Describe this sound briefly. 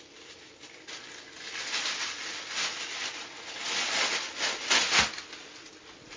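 Tissue paper being crumpled and shaken by a baby's hands, in uneven crinkling bursts.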